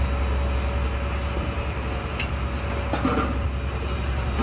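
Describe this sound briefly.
Fishing boat's inboard engine running with a steady low drone.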